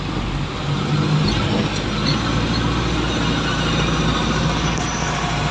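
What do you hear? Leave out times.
Off-road 4x4's engine running at low speed, heard from inside the cab as it crawls along a rough forest trail, its engine note shifting a couple of times. Knocks and rattles from the body over bumps.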